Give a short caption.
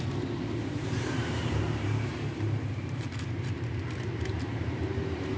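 Steady low drone of a motor vehicle engine running.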